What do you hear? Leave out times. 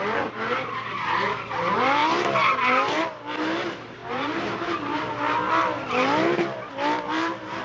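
A car doing donuts: its engine revs up and down over and over while the tyres screech on the pavement.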